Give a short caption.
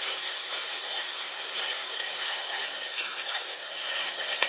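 Gas torch flame hissing steadily while it heats a crucible to melt sterling silver.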